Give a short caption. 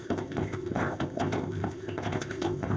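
Wooden spatula scraping and knocking against a stainless steel pot while stirring thick beef curry, in quick irregular strokes, over a steady low hum.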